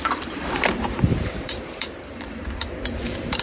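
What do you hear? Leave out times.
Light metallic clicks and clinks of steel bicycle parts being handled: a sprocket on a rod and a small welded-nail frame knocking together.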